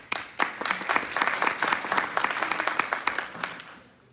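Audience applauding: many hands clapping, swelling quickly and dying away after about four seconds.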